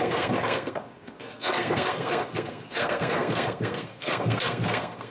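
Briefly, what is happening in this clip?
Old draw knife peeling bark off a red cedar log.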